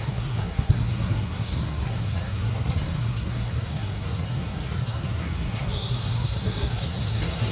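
Outdoor nature ambience: a short, high, rising chirp repeated about twice a second, joined in the last few seconds by a steady high trill, over a constant low rumble.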